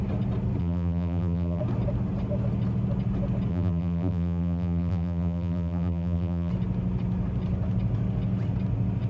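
A semi-truck's diesel engine running steadily at low speed through a turn, heard from inside the cab as a steady low drone.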